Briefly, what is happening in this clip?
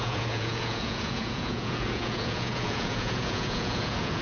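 Quadcopter fishing drone's rotors buzzing steadily as it flies overhead and comes in low over the beach.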